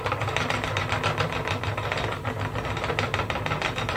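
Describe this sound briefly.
Wooden spinning wheel running steadily as wool is spun: the wheel, flyer and bobbin whirring with a fast, even run of fine clicks.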